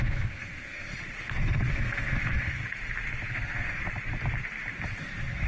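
Mountain bike riding over rough trail ground, with the bike rattling and clicking and the tyres rolling on rock and dirt, and wind rumbling on the microphone. Two hard jolts, about half a second and one and a half seconds in, are the loudest moments.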